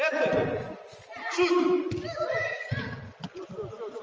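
Shouting voices from players and spectators at an indoor football match: several short, excited yells and calls, one after another, in a large hall.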